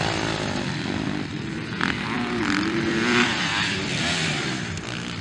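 MX1-class motocross bike (a Yamaha) revving hard as it passes close by, its engine pitch rising and falling with the throttle. A single sharp crack comes about two seconds in.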